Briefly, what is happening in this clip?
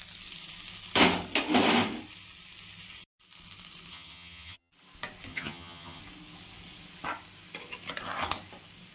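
Banana and potato pieces frying in masala in a pan, sizzling steadily.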